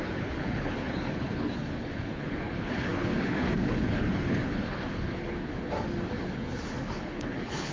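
Strong typhoon winds gusting through trees: a steady rush that swells to its strongest gust about four seconds in, with a few small clicks near the end.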